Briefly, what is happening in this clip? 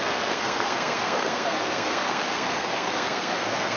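Storm rain falling steadily, a dense, even hiss that holds at the same level throughout.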